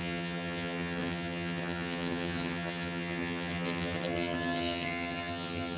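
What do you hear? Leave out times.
Steady mechanical drone of a tunnel-ventilated broiler house, its ventilation fans running without pause.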